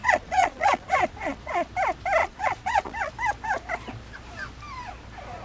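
Mame Shiba puppy giving a fast run of short high-pitched yelps, about four a second, each rising and falling in pitch, growing fainter after about four seconds.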